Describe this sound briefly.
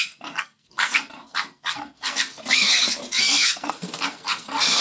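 Newly weaned piglet of about 29 days squealing in distress at being picked up and handled for weighing.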